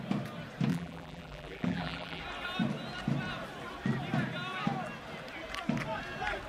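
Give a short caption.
Match ambience from the soccer ground: indistinct voices from the field and stands.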